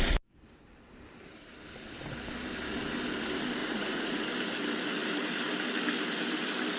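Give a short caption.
Steady outdoor hum and hiss, like a distant motor.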